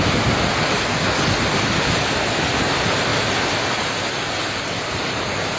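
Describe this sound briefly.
Fast floodwater rushing through a street, heard as a dense steady noise with wind buffeting the phone microphone. The clips change abruptly.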